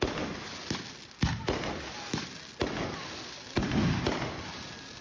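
Fireworks going off: about eight sharp bangs at uneven intervals, each followed by a fading echo.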